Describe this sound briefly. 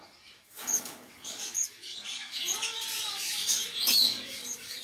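Caged parrots chirping and squawking: many short high calls in quick runs.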